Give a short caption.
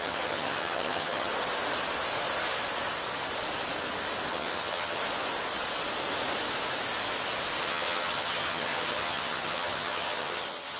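Torrential rain pouring down in a steady, dense hiss.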